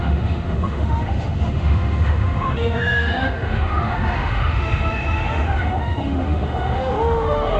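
Crowd of fans talking and calling out over one another, with several higher voices rising and falling in the middle, over a steady low rumble.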